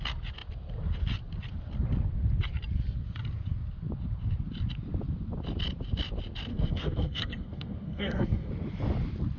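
Folding hand pruning saw cutting through a young redbud's co-dominant stem with quick back-and-forth strokes. The strokes stop about eight seconds in as the cut goes through.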